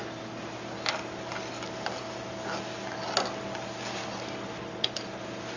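A few light, irregularly spaced clicks of a spoon against a saucepan as it is stirred, over a steady low hum.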